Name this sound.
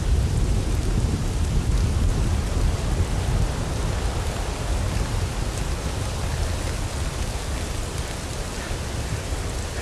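rain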